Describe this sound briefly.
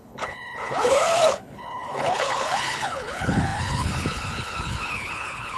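Loud honking calls.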